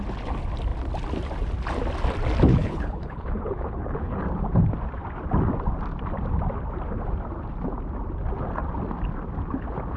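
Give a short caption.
Surfski being paddled through choppy sea: water rushing and slapping along the hull and the paddle blades splashing in and out with each stroke.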